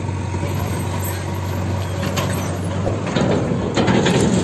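Ashok Leyland tipper truck's diesel engine running as the truck drives up and passes close by; a steady low hum at first, growing louder and rougher from about halfway through.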